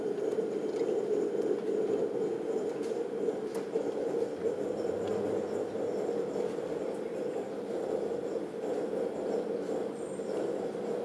from/behind window, Mladinska, Maribor, Slovenia - soft rain, cafetiera
3 March 2014